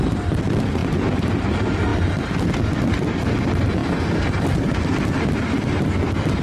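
Fireworks going off in a dense, continuous barrage: a steady rumble of booms with constant crackling over it.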